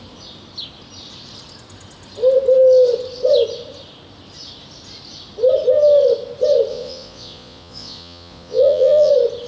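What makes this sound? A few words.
collared dove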